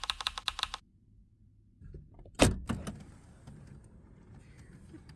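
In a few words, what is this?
typewriter clicks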